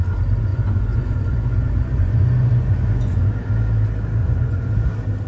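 Safari game-drive vehicle's engine running, a steady low drone, as the vehicle repositions.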